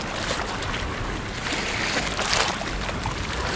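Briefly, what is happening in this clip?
Deep-sea underwater ambience: a steady low rush of water noise.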